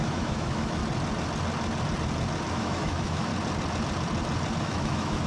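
Farm tractor engine running steadily at a constant speed.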